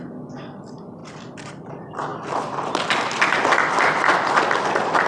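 Audience applause: a few scattered claps, then many hands clapping together from about two seconds in.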